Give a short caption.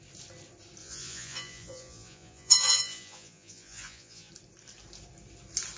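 Raw chicken wings being mixed and squeezed by hand with spice pastes and baking powder in a bowl: faint, wet squelching.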